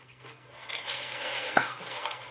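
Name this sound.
ice chewing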